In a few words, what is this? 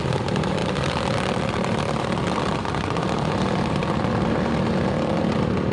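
racing lawnmower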